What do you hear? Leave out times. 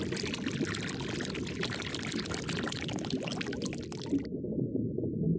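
Aquarium water sound.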